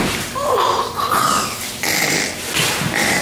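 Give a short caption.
Breathing and short, muffled vocal noises close to the microphone, with a few sharp knocks of hands or body landing on a hard floor.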